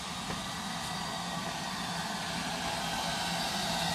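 Steam locomotive giving a steady hiss of steam over a low hum, slowly growing louder.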